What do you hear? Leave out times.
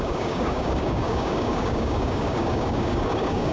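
Narrow-gauge railway carriage running along the track: a steady rumble of wheels on rails, with occasional clicks from the rail joints.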